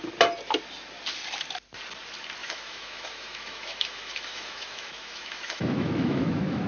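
A few clinks, then a tap running steadily while a glass is rinsed under it. About five and a half seconds in this gives way to the louder, low rumble of a passenger jet's engines as it rolls along a runway.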